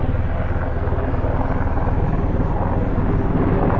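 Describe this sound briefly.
Multirotor drone's propellers and motors humming steadily.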